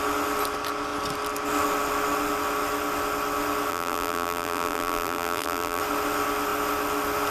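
3D printing pen's small filament-feed motor running steadily while it extrudes filament: an even, whirring hum made of several steady tones, with a few faint ticks.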